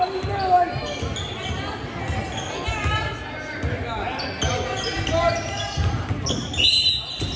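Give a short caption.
Basketball bouncing on a hardwood gym floor during play, with voices of spectators and players carrying in the large, echoing hall.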